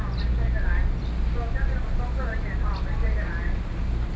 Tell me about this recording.
Traffic Sound, Birdsong, In the nearby marina, Hot weather